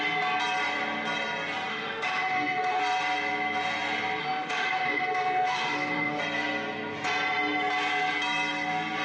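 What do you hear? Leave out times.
Church bells ringing, struck over and over, their tones sounding on and overlapping.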